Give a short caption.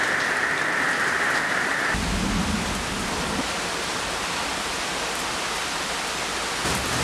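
Heavy rain and running water: a downspout gushing onto pavement and rain pouring on cars and pavement, with stretches of deep thunder rumble.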